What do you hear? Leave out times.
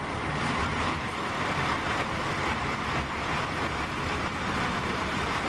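Diesel engine of a truck-mounted crane running steadily, keeping the crane powered while it holds a load.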